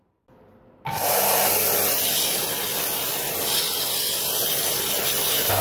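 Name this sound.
belt sander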